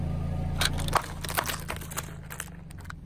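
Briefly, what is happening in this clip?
Car running slowly at low revs as its tyre rolls over and crushes things.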